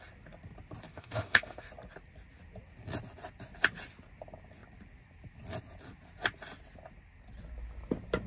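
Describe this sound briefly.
Knife chopping vegetables on a wooden cutting board: irregular sharp knocks of the blade against the board.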